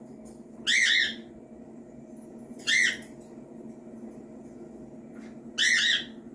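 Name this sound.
parrot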